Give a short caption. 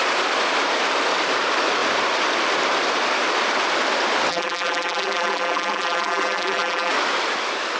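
Rough, rocky mountain river rushing through pocketwater.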